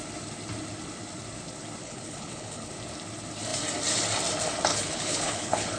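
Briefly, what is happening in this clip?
Diced onions with ginger and garlic paste sizzling in hot oil in a stainless steel pot.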